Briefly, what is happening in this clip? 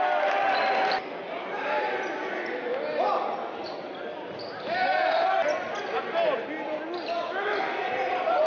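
Live game sound of high school basketball in a gym: the ball bouncing on the hardwood floor amid indistinct shouts and chatter from players and spectators, echoing in the hall. Louder swells of voices come and go with the play.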